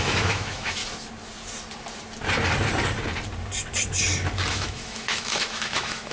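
Rustling handling noise as a spiral-bound paper guide booklet is picked up and opened, with two light clicks or knocks near the end, over a faint steady low hum.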